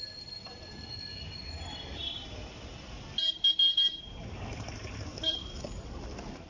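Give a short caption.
Street traffic with vehicle horns honking over a steady low rumble.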